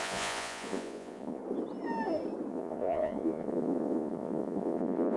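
Killer whales calling underwater: two short bursts of gliding, squealing calls in the middle, over a steady rush of water noise.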